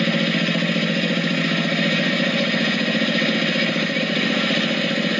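Vintage tractor engine running slowly with a rapid, even beat.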